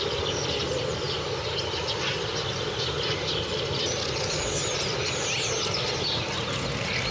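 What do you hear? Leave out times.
A mixed flock of common starlings and fieldfares chattering, a dense high-pitched twittering of many overlapping calls.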